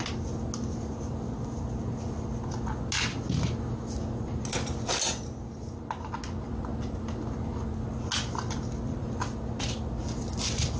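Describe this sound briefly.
Screwdriver working the housing screws of a small electric angle grinder: a string of sharp small clicks and ticks.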